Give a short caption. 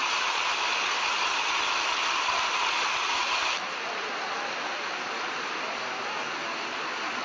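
Pit bull-type dogs running on non-motorised wooden slat treadmills: a steady running noise from the treadmills.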